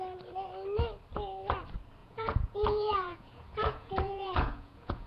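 A young child's voice holding drawn-out, sung notes, broken by a run of sharp knocks from hands tapping and slapping on a desk top, roughly every half second.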